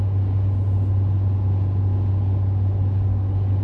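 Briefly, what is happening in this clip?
Steady low drone of a car's cabin at motorway speed, engine and tyre noise heard from inside the moving car.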